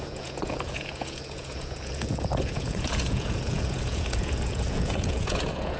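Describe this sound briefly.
Mountain bike rolling over a stone-paved trail: tyres rumbling on the stones, with sharp knocks and rattles from the bike as the wheels strike them.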